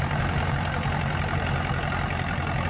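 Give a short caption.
Hanomag Barreiros R-545 tractor's diesel engine running steadily under load as it pulls a mounted plough through the soil.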